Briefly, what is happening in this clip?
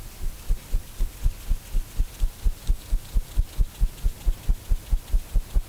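Button-and-string whirligig toy spinning with a low, rhythmic throbbing whir.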